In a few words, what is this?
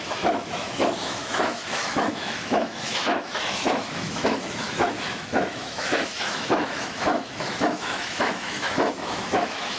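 steam locomotive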